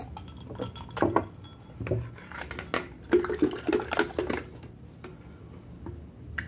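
Mealtime sounds: sips from a glass of juice and irregular clinks of the glass and a fork against a plate, quieter for the last couple of seconds.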